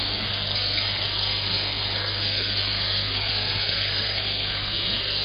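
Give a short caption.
Water from a koi pond's return outlet splashing steadily onto the pond surface, over a constant low hum.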